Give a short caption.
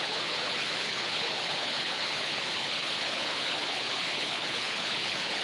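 Steady rush of heavy rain and rainwater runoff pouring in torrents down a paved stairway and rocky slope.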